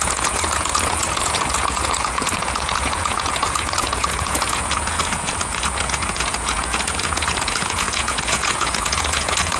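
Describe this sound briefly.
Hoofbeats of gaited horses moving at a fast singlefoot (rack), a rapid, even four-beat clip-clop that swells as riders pass close. A thin, steady high whine runs under it for most of the time.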